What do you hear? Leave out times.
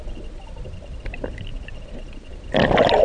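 Muffled water rushing and gurgling around a camera held underwater in the sea, rising and falling unevenly.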